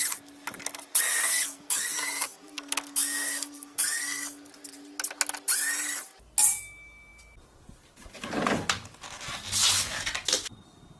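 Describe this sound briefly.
Handheld electric screwdriver whirring as screws are driven out of a washing machine's plastic base.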